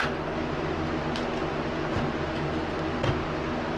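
Room tone: a steady background hum with a few faint clicks and one sharper tap about three seconds in.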